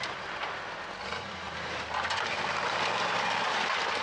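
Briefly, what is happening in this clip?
K5 Blazer rock-crawler buggy's engine running and revving as the buggy drives down off the crushed cars, with sharp knocks now and then.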